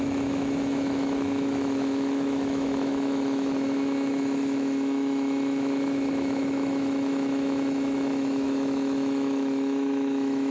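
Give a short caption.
Arctic Cat M8 snowmobile's 800 cc two-stroke twin running at steady high revs under full throttle on a hill climb.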